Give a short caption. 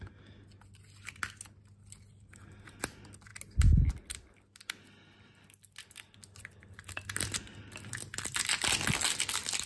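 Scattered light clicks and taps of metal parts being handled at a lathe's collet chuck.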